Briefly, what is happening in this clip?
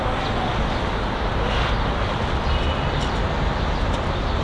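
Steady outdoor background noise of distant city traffic, a low rumble and hiss, with a few faint ticks.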